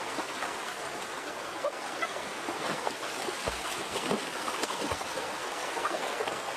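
Shallow stream running over rocks, with splashing and sloshing as people wade and grab at fish with their hands in the water.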